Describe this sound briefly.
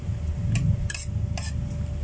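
Metal fork clicking and scraping against a ceramic plate as spaghetti is twirled and scooped, about a dozen sharp irregular clicks.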